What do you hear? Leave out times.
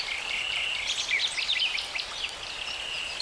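Birdsong.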